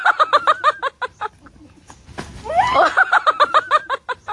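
Hearty high-pitched laughter in two bursts, each a quick run of ha-ha-ha pulses, about eight a second, that starts with a rising squeal.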